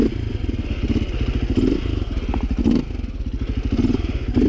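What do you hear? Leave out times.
Dirt bike engine running at low revs while the bike picks its way over rocks and through water.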